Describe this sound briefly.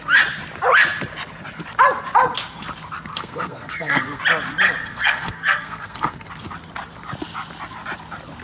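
Dog barking and yipping in play, in several bouts with short pauses between. Scattered sharp clicks and knocks run through it.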